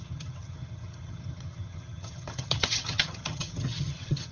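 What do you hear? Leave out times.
Cat scuffling and batting at a feather wand toy on a wooden floor.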